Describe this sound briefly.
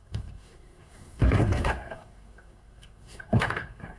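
Scattered knocks and clatters of kitchen utensils: a wooden spoon and bowls knocking against a stainless steel pot.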